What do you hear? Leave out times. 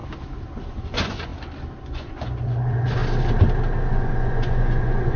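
RV rooftop air conditioner starting up.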